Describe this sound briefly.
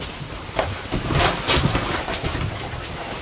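Loose plastic sheeting rustling as it is pulled and draped over unfired clay pots, with a few light knocks against the wooden shelf.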